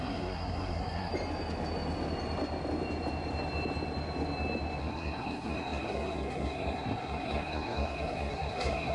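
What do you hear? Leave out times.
Freight cars rolling past with a heavy low rumble.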